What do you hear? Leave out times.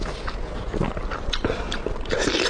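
Close-miked eating: wet biting and chewing of soft skewered food soaked in chili oil.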